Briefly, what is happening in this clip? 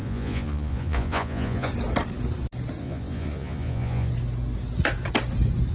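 Skateboard rolling on rough, cracked asphalt, with sharp clacks from the board and wheels.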